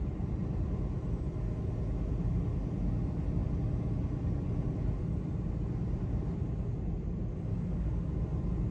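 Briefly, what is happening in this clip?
A car driving at a steady speed, with continuous road and engine rumble, mostly low.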